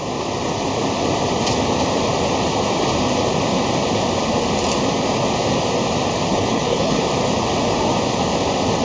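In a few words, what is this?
waterfall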